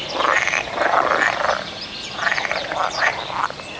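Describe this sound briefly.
A chorus of frogs calling in a breeding pond.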